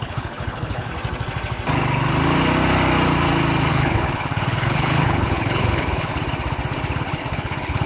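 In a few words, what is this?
vehicle engine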